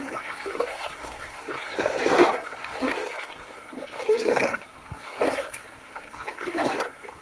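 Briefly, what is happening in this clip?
Shallow stream trickling and running over a sandy, stony bed as a steady watery hiss.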